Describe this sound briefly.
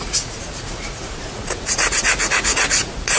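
A small blade scraping and shaving a plastic servo horn to cut away its collar.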